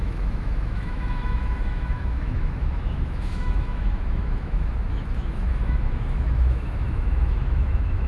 Hongkou District, Shanghai - Environmental sounds, Park
Traffic Sound, The sound traveling through the subway, Trafficking flute master, 're Playing flute sounds
Flute sounds, Zoom H6+ Soundman OKM II
Hongkou, Shanghai, China, 23 November 2013